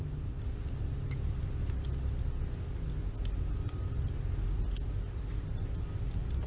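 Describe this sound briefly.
Small metallic clicks and clinks of a handcuff lock being picked with an improvised pick, coming irregularly, with a few sharper clicks standing out.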